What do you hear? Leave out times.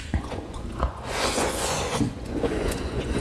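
Close-miked eating by hand: fingers squishing and mixing rice with chicken curry on aluminium foil, and wet chewing of a mouthful of the rice and curry, a crackle of many short clicks and smacks.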